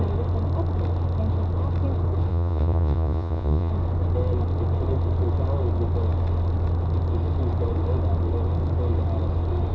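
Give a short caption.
Car driving steadily at highway speed, heard from inside the cabin through a dashboard camera: a constant low vibration hum with road and engine noise.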